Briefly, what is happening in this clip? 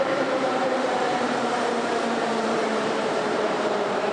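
Moscow metro 81-765 'Moskva' train standing with its doors closed, its onboard equipment giving a steady hum and whine whose tones slowly fall in pitch.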